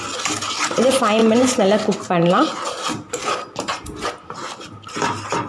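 A wooden spatula stirring and scraping thick mango pulp and sugar around a pan, in repeated rubbing, scraping strokes.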